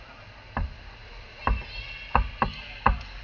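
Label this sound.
pool ambience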